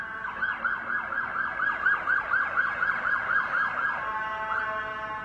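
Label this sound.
siren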